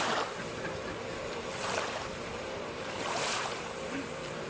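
Water splashing as a kayaker hand-paddles a sea kayak, one arm sweeping through the water: three splashes about a second and a half apart.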